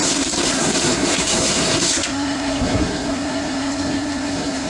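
A stream of water from a hose splashing and pattering over a plastic Suzuki Swift bumper, rinsing it, stopping about two seconds in. A steady low motor hum runs underneath.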